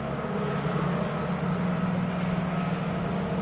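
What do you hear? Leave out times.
Boat engines running with a steady, low drone.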